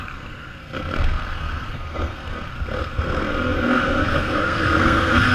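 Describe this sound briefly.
Beta 430 RR-S single-cylinder four-stroke dirt bike engine revving up and down as it is ridden, with wind rushing over the helmet-mounted microphone.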